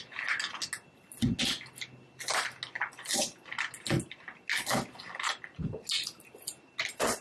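Close-miked chewing of a crisp salad: wet, crunchy mouthfuls with a sharp crunch every half second to a second.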